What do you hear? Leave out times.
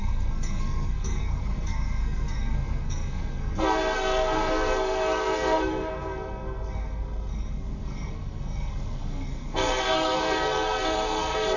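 CSX diesel locomotive sounding its multi-note air horn in three long blasts.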